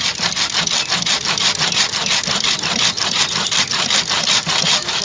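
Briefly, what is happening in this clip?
Wooden frame saw with a narrow blade cutting back and forth through a fresh Melastoma (hoa mua) stem in steady, even strokes.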